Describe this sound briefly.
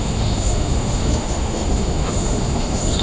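Small songbirds calling in the forest: a long run of thin, evenly repeated high notes with a few short warbling phrases, over a steady low outdoor background noise.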